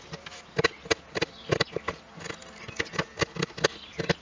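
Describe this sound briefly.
Wood chisel cutting out a notch in a hardwood countertop slat: a string of irregular sharp knocks and cracks as the blade bites and splits off the fibres.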